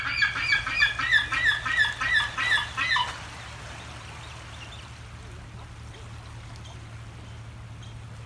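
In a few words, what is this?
gull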